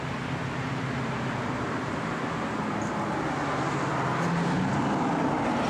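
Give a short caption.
1970 Dodge Charger R/T's 440 cubic-inch V8, with headers and Flowmaster dual exhaust, idling steadily.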